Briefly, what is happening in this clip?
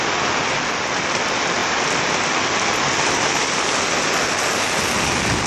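Heavy monsoon rain pouring onto a road, a loud, steady, dense hiss.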